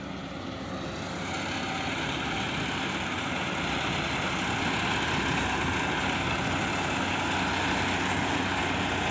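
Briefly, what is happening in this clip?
Kubota KAR75 crawler combine harvester running steadily while cutting and threshing rice, its engine hum under a dense mechanical rush.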